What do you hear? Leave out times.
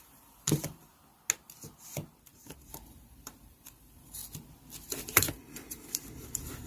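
Small stained basswood pieces being handled and set in place: scattered light taps and clicks of wood against wood.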